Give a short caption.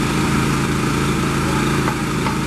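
Engine of a hydraulic power pack running at a steady speed, driving a hydraulic roller screed tube through its hoses.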